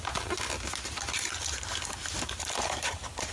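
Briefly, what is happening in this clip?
A cardboard toy box is opened and the clear plastic bag of parts inside is handled, crinkling and crackling continuously.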